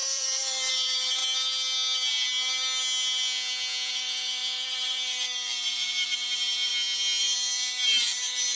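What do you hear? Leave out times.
Parkside cordless mini angle grinder's cut-off disc running and cutting through a printed circuit board.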